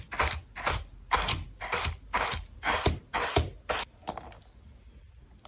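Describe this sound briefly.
Wooden-backed shoe brush swept over leather loafers.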